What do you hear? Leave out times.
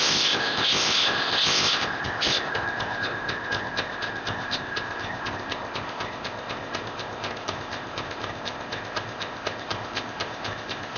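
Indicator cock on a cylinder of a slow-speed two-stroke marine diesel main engine opened to purge the line.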